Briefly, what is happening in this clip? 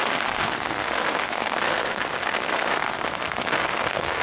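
Heavy rain pouring down: a steady, dense hiss of drops on the ground and surfaces, with a few louder low thuds scattered through it.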